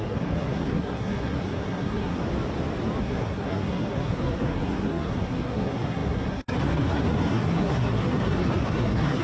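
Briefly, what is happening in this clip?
A debris flow of mud and rocks rushing down a stream channel.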